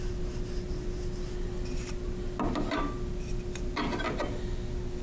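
Pencil drawing along a ruler on a wooden dragster body: a faint scratching stroke, then two short clusters of clicks and taps as the pencil and ruler are moved.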